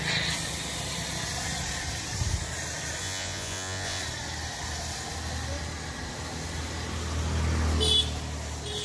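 Pressure-washer foam lance spraying touchless shampoo onto a mud-caked tractor wheel: a steady hiss of spray that starts abruptly, over a low steady hum.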